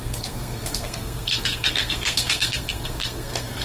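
Typing on a computer keyboard: a few scattered keystrokes, then a quick run of key clicks in the middle, over a low steady hum.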